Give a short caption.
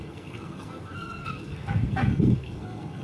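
Water pouring from the two PVC outlet pipes of a stacked plastic-box aquarium filter and splashing into the tank water.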